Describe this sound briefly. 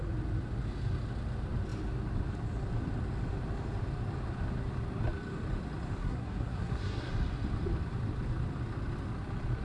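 Street traffic: a steady low rumble of road vehicle engines running without a break.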